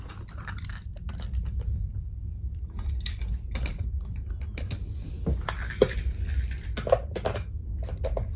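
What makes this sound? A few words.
clicks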